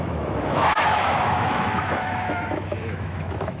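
A small open-top kit car's engine running as it pulls up, its tyres squealing under hard braking for about two seconds from about a second in, the squeal sliding down in pitch as the car stops.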